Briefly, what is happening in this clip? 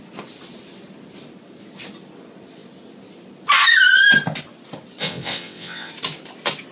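Siberian husky puppy giving high-pitched, falling whining cries, impatient while waiting to be fed. There are about four cries.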